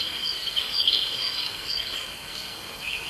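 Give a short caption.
Dawn chorus of several songbirds singing at once, faint.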